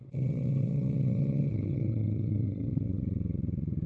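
Motorcycle engine running at low revs, cutting in abruptly less than half a second in as a steady, loud drone. Its pitch steps down a little about one and a half seconds in.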